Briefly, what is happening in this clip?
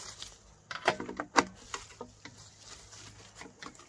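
Irregular clicks, knocks and rustling from handling and movement close to the microphone.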